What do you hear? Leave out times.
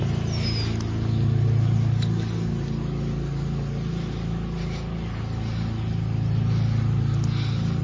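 A car engine running with a steady low hum as the vehicle rolls slowly.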